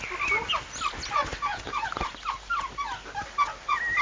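Wolf pups whimpering and squeaking in a rapid string of short, high, falling whines: the begging of pups pestering an older wolf for regurgitated food.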